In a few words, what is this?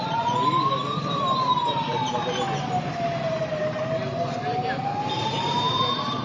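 siren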